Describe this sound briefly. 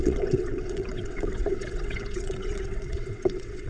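Water sloshing and gurgling close to the microphone, with irregular low thumps and a steady hum underneath.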